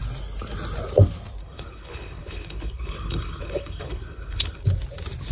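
Rubber-gloved hands handling a plastic wiring-harness connector, with light rustling, a single loud thump about half a second in, and a sharp click later on as a part of the connector is pressed home and locks in.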